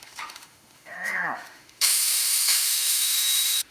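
Cordless electric ratchet running for about two seconds with a steady high buzzing whir, backing out a camshaft sprocket bolt on an LS V8's timing set.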